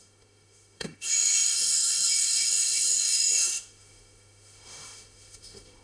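Electric precision screwdriver turning a phone screw: a click about half a second in, then a steady high-pitched motor whine for about two and a half seconds that stops abruptly.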